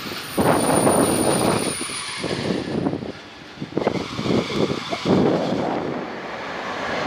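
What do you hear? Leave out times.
Passenger trains passing along a station platform: a loud, rushing running noise with spells of wheels clattering over rail joints.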